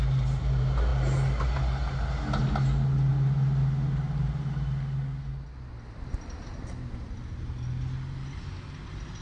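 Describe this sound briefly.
Schindler Waggon Be 4/6 tram running past close by.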